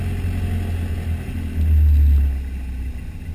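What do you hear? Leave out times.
A 4WD's engine running at low speed over a dirt track, a steady low rumble with a little clatter, heard from a camera mounted on the bonnet.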